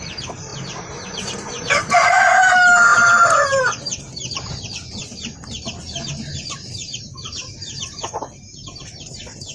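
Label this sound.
rooster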